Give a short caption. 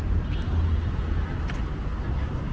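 City street traffic: cars and other vehicles running and passing.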